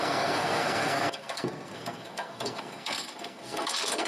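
A loud, steady motor running, with a faint steady whine, stops abruptly about a second in. Scattered small clicks and metallic knocks follow, busiest near the end, as hands work at a metal-tube platform frame.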